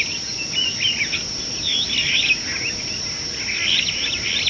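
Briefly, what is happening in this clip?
Outdoor bush chorus: many birds chirping continuously over a steady, high-pitched insect drone.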